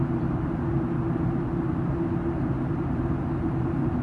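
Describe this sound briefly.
Airliner cabin noise in flight: a steady low roar with a constant hum, unchanging throughout.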